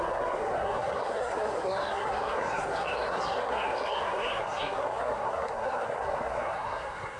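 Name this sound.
birds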